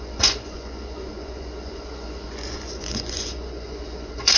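Small handling sounds at a wooden tabletop as fine fly-tying scissors are picked up: a short sharp sound about half a second in, a soft rustle around the middle, and a louder sharp click or snip near the end.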